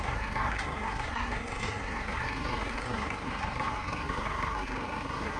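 Bread truck (step van) engine running steadily as the truck drives over rough dirt ground, heard from inside the cab, with a couple of faint clicks about a half and one and a half seconds in.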